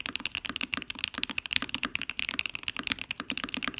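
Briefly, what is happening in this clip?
Fast, steady typing on a Mode Eighty custom mechanical keyboard with an aluminium plate, foam-filled stack-mounted case, stock Clackbits linear switches and GMK doubleshot ABS keycaps: a dense, unbroken stream of keystroke clacks without pauses.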